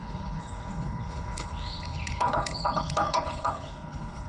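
A metal hand tool working the fan blade hub on the condenser fan motor shaft: a quick run of about six sharp metallic clicks, each with a short ring, a little past halfway through.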